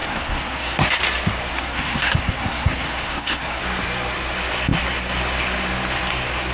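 Handling noise from a quilted leather handbag being turned over on a table: scattered taps and knocks, with its metal chain strap clinking. The loudest are a cluster of knocks about half a second in and a sharp knock about four and a half seconds in.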